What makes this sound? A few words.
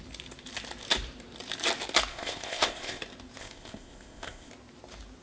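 card pack wrapper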